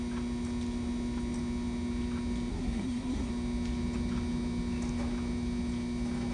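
Steady electrical mains hum, one constant tone with a weaker higher one, with a few faint soft ticks scattered through it.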